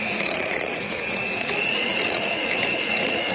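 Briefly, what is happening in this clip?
Electric hand mixer running steadily, its beaters churning through thick cream cheese in a glass bowl, with a steady high motor whine over the churning.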